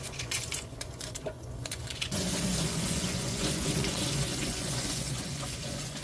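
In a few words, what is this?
running tap water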